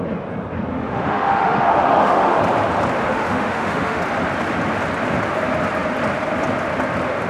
football league first division match between hertha bsc berlin and fc köln (cologne), begin of the second half, hertha fan chants. the match ended 0:0.
the city, the country & me: april 18, 2015